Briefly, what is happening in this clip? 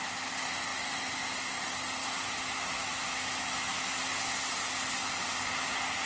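Claas Lexion 670 combine harvester working through oilseed rape: a steady machine drone with a strong high hiss, holding even throughout.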